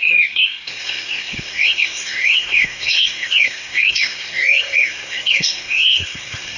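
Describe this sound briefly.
Black-faced tanager singing.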